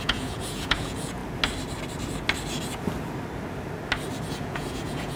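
Chalk writing on a chalkboard, faint: soft scratching strokes punctuated by sharp, irregular taps as the chalk strikes the board, with a short lull in the middle.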